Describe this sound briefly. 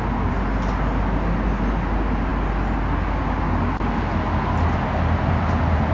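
Steady outdoor background noise.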